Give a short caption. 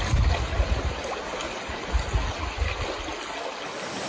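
A small forest creek babbling over stones, with irregular low rumbles coming and going underneath.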